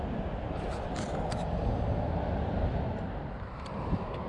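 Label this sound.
boat motor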